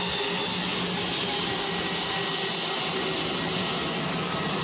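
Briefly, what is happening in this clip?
Airbus A321-211's CFM56 turbofan engines running at low taxi power as the airliner rolls past, a steady jet whine over constant engine noise.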